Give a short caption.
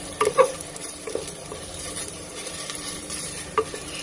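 Sliced ginger sautéing in hot cooking oil in a pan: a steady sizzle, with a spatula stirring it and knocking against the pan now and then.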